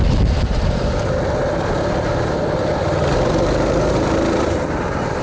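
Three-engine mini bike's three Tillotson 212 single-cylinder four-stroke engines running together under throttle as the bike rides a dirt trail.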